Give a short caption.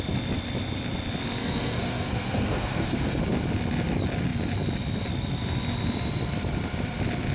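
Triumph Speed Triple 1050's three-cylinder engine running at road speed, heard through heavy wind rush on the bike-mounted microphone.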